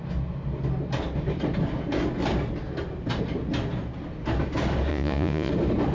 新北市汐止區, Taiwan - Inside the train compartment
Inside the train compartment, Train compartment connecting channel, Zoom H2n MS+XY